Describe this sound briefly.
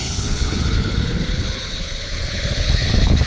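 Zip-line trolley's pulley wheels running along the steel cable.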